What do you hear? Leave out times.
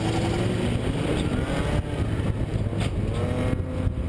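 Car engine revving up and falling back again and again under hard throttle, with tyres skidding and squealing as the car drifts.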